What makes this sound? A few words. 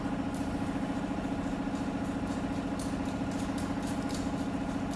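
machine hum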